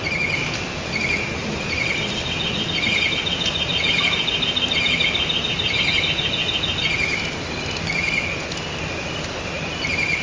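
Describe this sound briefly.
Outdoor wildlife ambience.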